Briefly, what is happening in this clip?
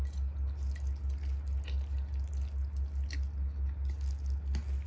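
Wooden chopsticks mixing and lifting spicy sauced noodles in a metal bowl: wet squishing with scattered light clicks of the chopsticks against the bowl. A steady low hum runs underneath.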